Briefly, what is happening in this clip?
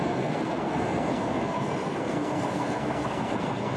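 Long freight train of open box wagons rolling past close by: a steady, loud rumble and clatter of steel wheels on the rails.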